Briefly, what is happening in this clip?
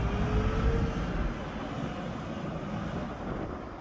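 Mack McNeilus front-loader garbage truck working a steel dumpster.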